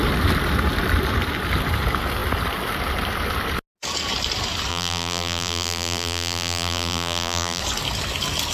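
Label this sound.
water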